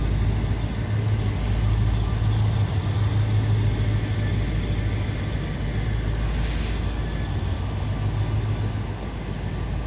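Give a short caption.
Diesel engines of a Trenitalia Minuetto diesel multiple unit running with a steady low drone as the train moves off along the platform.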